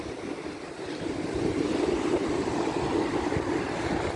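Sea surf breaking and washing up a sand beach, a steady rushing that swells louder about one and a half seconds in as a wave comes in, with wind buffeting the microphone.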